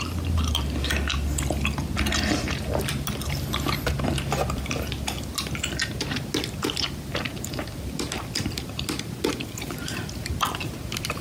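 Close-up gum chewing: soft, irregular wet clicks and smacks of the mouth working a piece of chewing gum.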